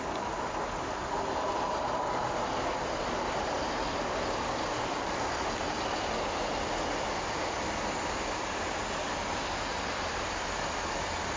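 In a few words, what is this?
diesel train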